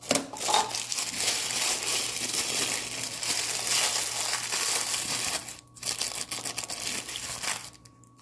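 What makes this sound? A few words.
paper wrapper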